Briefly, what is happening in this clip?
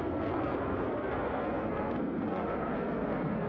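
Jet noise from an F-35A Lightning II in flight, its single Pratt & Whitney F135 afterburning turbofan heard as a loud, dense rumble.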